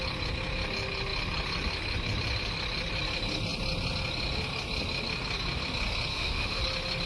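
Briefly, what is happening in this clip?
Heavy water tanker truck's diesel engine running steadily as the truck moves slowly along, spraying water to wet a graded road surface.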